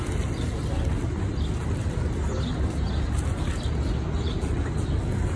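Steady low rumble of city street traffic, with a few faint short chirps.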